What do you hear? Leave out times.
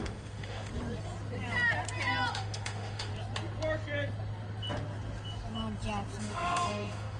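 Scattered calls and shouts from players, coaches and sideline spectators on a football field, carried from a distance over a steady low hum.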